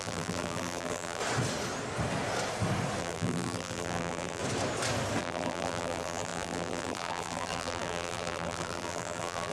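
Radio-controlled stadium trucks racing on a carpet track: a steady rush of tyres, motors and drivetrains, with now and then a faint high whine rising and falling as a truck accelerates and slows.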